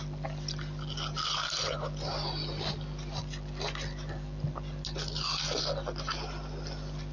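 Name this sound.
eating watermelon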